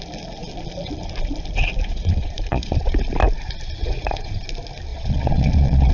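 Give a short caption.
Underwater audio from a diver's camera: water gurgling and bubbling.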